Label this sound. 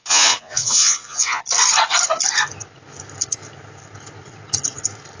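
hand mixing food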